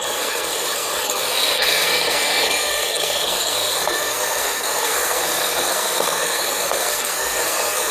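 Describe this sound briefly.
Electric hand mixer running on high, its beaters whirring through thick chocolate buttercream frosting in a glass bowl, with a few brief clicks.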